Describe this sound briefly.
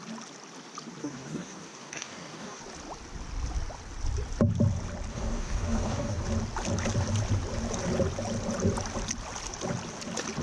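Canoe paddle strokes through river water: repeated dips, pulls and drips, with the moving water around the canoe.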